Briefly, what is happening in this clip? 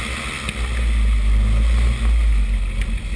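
Flexwing microlight trike's engine and propeller running on the ground, the pitch rising and falling several times with the throttle. Under it is a heavy low rumble of wind on the microphone.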